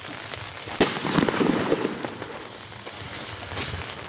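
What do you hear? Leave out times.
Consumer firework going off outdoors.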